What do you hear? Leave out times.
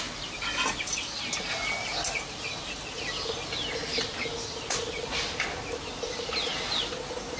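Chickens clucking and small birds chirping throughout.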